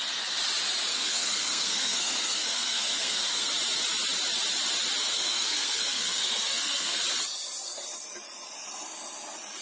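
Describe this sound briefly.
MK5 rock drill running on compressed air.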